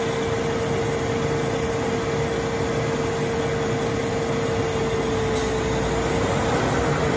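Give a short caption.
John Deere S690 combine running steadily, a heavy engine and machinery noise with a constant mid-pitched whine through it, working properly.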